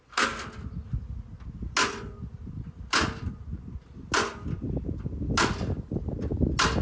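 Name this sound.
ladder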